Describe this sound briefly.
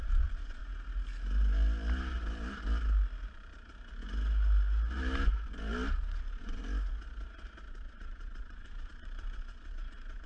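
Dirt bike engine running and revving up and down on a trail ride, with heavy low rumble and occasional sharp knocks and clatter.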